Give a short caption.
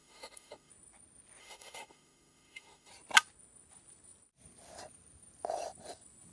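Machete blade slicing raw pork belly on a wooden block.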